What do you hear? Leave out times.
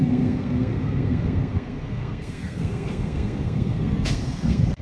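Indian Railways passenger train heard from an open coach window: the steady rumble of a coach sliding past close alongside.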